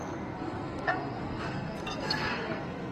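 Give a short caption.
Light metal clicks and scrapes of steel measuring tools, a rule, a vernier caliper and a flat bar, being set against the jaws of a four-jaw lathe chuck.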